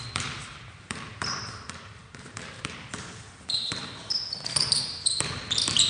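Basketball dribbling on a hardwood gym floor, repeated bounces, with short high sneaker squeaks as players cut and drive, more of them in the second half.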